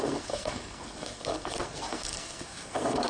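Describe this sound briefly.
Electric domestic sewing machine stitching a seam through cotton fabric in three runs.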